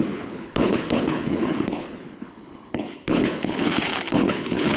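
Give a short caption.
Night Star King Kong 78-shot compound barrage cake firing: a rapid run of shots launching and bursting, over a fizzing crackle, in several volleys with brief lulls between them.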